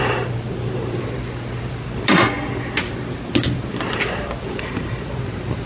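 Small desk handling noises while planner stickers are placed: a soft papery rustle at the start, one sharp click a little under two and a half seconds in, then a few fainter ticks.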